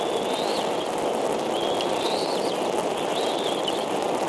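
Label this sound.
eaglet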